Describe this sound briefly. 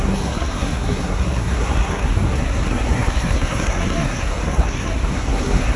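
Steady road and tyre noise heard inside a car cabin at freeway speed.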